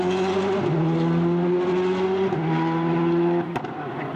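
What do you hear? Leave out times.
Citroën Xsara WRC rally cars, each with a turbocharged 2.0-litre four-cylinder engine, driving flat out past the microphone in a series of passes. The engine note climbs and drops in steps as the gears change.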